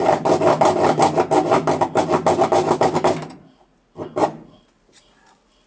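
Rapid back-and-forth strokes of a hand tool sawing a small notch into a washing machine's plastic cabinet, at about six strokes a second. The strokes stop a little past halfway, and one more short stroke follows.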